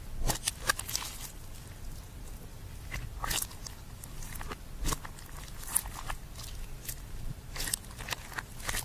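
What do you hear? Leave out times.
Hands squeezing, poking and kneading a lump of slime mixed with glitter and bits, making irregular sticky crackles and small pops. The sounds are quiet and uneven.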